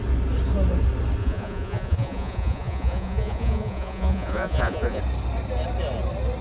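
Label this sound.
bus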